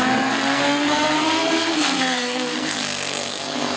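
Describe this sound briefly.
Classic racing motorcycles passing at speed.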